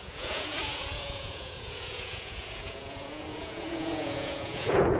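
Electric V-tail multirotor's 2212 1000 kV brushless motors and 8-inch propellers whining through a high-speed pass, the pitch gliding up and down as throttle and speed change. A low rumble of wind runs underneath, and the sound swells louder briefly near the end.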